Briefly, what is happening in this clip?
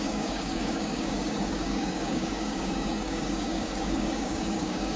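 Compressed-air spray gun hissing steadily as it sprays paint.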